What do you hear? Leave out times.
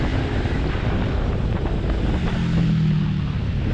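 Wind buffeting a helmet-mounted camera's microphone on a moving motorcycle, with the motorcycle's engine running underneath.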